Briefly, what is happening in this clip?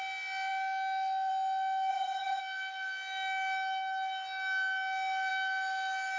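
Federal Signal 2001-130 AC-powered rotating outdoor warning siren sounding a steady, unwavering tone. The loudness swells and fades as the horn turns toward and away.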